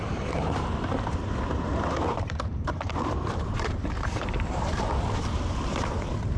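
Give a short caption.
Skateboard wheels rolling on a concrete bowl: a steady rumble broken by many sharp clacks from the board and trucks.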